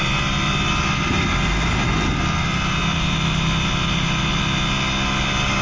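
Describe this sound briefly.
Jeep Cherokee engine running steadily as it is driven slowly off-road.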